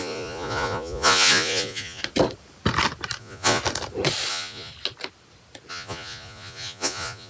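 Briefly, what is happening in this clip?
A cardboard slipcover is slid off a plastic Blu-ray case, and the two are set down on carpet.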